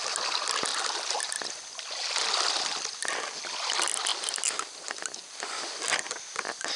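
Water sloshing and splashing around a kayak, in uneven swells, with scattered clicks and knocks of handling.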